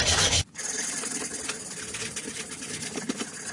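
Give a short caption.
Sandpaper rubbing on a carved poplar-wood lure body. It starts as a steady rasping of back-and-forth sanding with a strip.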